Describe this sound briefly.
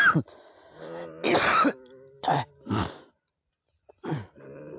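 A person coughing hard, about nine sharp, harsh coughs in quick, uneven succession.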